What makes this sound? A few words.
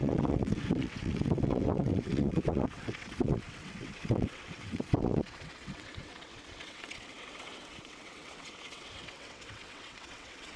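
wind noise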